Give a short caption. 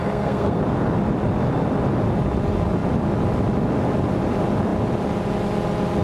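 Small drone's electric motors and propellers whining, heard from the drone itself.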